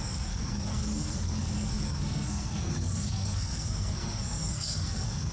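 Steady low rumble of distant road traffic under a continuous high insect drone, with a few faint high chirps and a single sharp tap about four and a half seconds in.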